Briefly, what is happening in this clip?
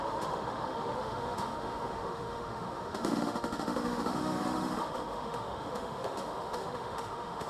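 Husqvarna TE250i two-stroke enduro motorcycle engine riding along a dirt trail.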